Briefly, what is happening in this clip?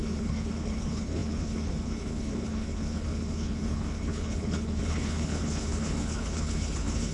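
A helicopter's engine and rotor give a steady, unbroken low drone.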